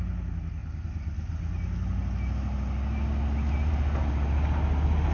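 Old Dodge truck's V8 engine idling with a steady low rumble that grows louder over the few seconds.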